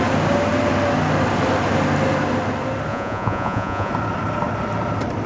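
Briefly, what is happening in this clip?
Electric boat winch motor running under load, a steady whine that wavers slightly in pitch as it hauls the boat in by its bow cable.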